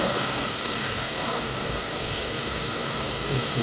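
Chopped bacon sizzling steadily as it fries in a pan on a gas stove.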